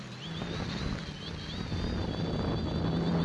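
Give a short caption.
X550 quadcopter's electric motors and propellers whining, the pitch wavering with the throttle, with wind rushing over the camera's microphone on board the quad.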